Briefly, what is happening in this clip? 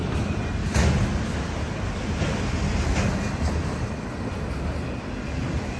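Freight train of autorack cars rolling past: a steady rumble of steel wheels on rail.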